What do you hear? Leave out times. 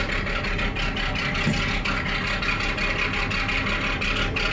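MAN 22.190 truck's diesel engine idling steadily, cold and just started after months of standing.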